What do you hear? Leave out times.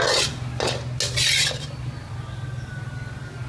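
Long-handled metal wok spatula scraping and clanking against a steel wok while stir-fry is scooped out onto a plate: irregular sharp clinks and scrapes, some in quick clusters, over a low steady hum.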